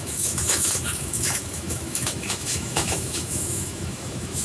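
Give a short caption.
Sprinkles rattling in a small shaker jar as it is shaken out.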